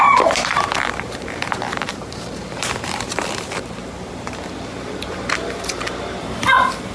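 Light clicks and crinkling from a pumpkin juice pouch being handled, with a short louder sound right at the start and another just before the end.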